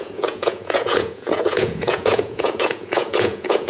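Hand plane taking quick short strokes, about four a second, across the mitred ends of two spalted beech box sides held in a 45-degree mitre shooting jig, trimming them to the same length.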